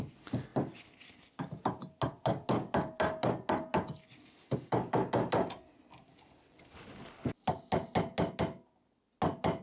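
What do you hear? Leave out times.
Hammer blows on a punch driving a rusty pad-retaining pin out of a brake caliper.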